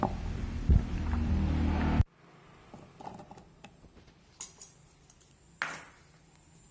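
Chunks of raw pumpkin dropping and clattering into a stainless steel soup-maker jug, with one sharper knock about half a second in. After an abrupt cut the sound falls to quiet room tone with a few light taps and a short knock near the end.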